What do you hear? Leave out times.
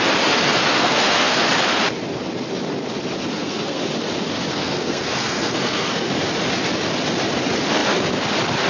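Sea surf breaking and washing on a beach, a steady rushing with wind buffeting the microphone.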